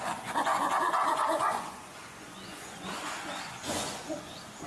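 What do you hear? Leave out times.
Chimpanzee calling.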